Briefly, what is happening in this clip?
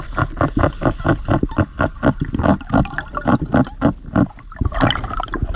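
Underwater sound picked up by a submerged camera.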